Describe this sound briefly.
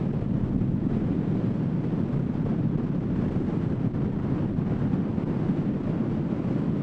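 Steady wind rushing over the microphone on the deck of a moving ferry, with the rush of the bow wave breaking along the hull beneath it.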